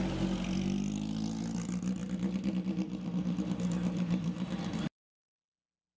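Vintage single-seat racing car's engine running as the car pulls away, steady after a slight shift in pitch early on. The sound cuts off abruptly about a second before the end, leaving silence.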